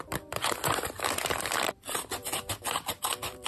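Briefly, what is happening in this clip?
Paper blind-bag envelope crinkling and rustling as it is handled and cut open with scissors, in irregular crackly bursts with brief pauses.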